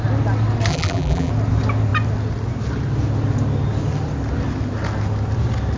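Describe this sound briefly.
A washed hen making a few short, sharp clucking sounds while being rolled up in a towel to dry, over a steady low hum.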